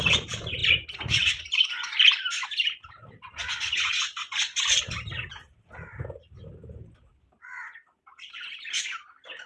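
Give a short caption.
A flock of budgerigars chattering and chirping, a busy warble of many overlapping calls in stretches broken by a few brief lulls.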